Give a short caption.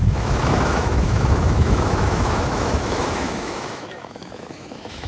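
Skis sliding and scraping over packed, groomed snow with wind buffeting the microphone.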